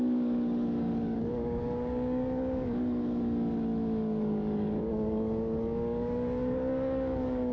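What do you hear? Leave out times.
Sport motorcycle engine running hard at high revs, its note climbing and falling with the throttle, with a few quick breaks in pitch, over a steady rush of wind.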